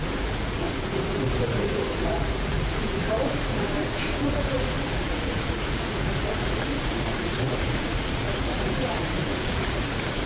Каптаруны, Беларусь - Kaptaruni by night
people talking on the 1st floor, insects singing on the 2nd.
collection of Kaptarunian Soundscape Museum